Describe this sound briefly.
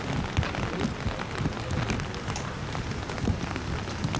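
Steady rain falling outdoors, an even hiss broken by many scattered sharp ticks of drops striking nearby surfaces.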